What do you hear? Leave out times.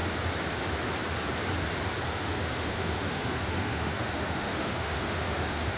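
Waterfall and mountain creek water crashing and rushing over granite boulders: a steady, unbroken roar of white water.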